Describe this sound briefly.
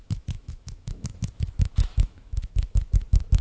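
Hand sounds made right at a condenser microphone.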